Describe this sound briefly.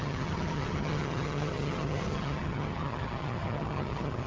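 Motorcycle running steadily at riding speed, its engine hum under a heavy rush of wind on the camera's microphone.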